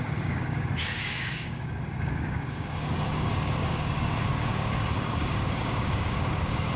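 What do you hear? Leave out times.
A fire engine's diesel engine running steadily at idle.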